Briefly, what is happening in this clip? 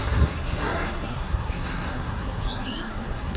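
Outdoor riverbank ambience.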